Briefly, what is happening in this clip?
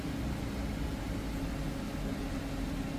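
A steady low mechanical hum with a faint even tone in it, like a motor or fan running.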